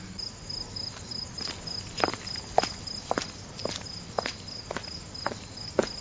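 Insects chirping in a steady chorus: a high chirp pulsing about three times a second over a thinner, faster trill above it. Scattered short clicks come in from about one and a half seconds in.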